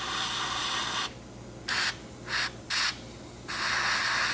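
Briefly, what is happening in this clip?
Gravity-feed airbrush spraying paint in a series of hissing bursts.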